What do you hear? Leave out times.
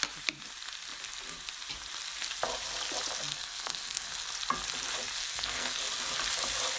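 Chicken and vegetables sizzling in a nonstick wok while a wooden spatula stirs them, with many small scrapes and taps on the pan.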